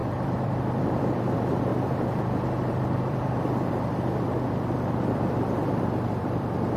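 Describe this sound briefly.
Motorcycle engine pulling steadily at cruising speed, around 3,200 rpm, with wind and road noise, picked up by a helmet-mounted camera's microphone.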